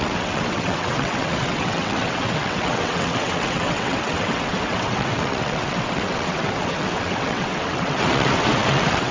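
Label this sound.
stream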